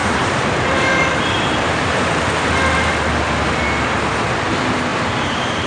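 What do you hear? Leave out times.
Steady city street traffic noise, with a few faint short high tones here and there.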